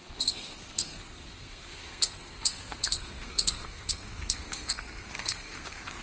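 About a dozen short, sharp, high-pitched chirps, irregularly spaced, over a faint low rumble.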